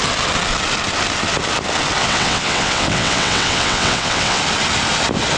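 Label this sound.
firework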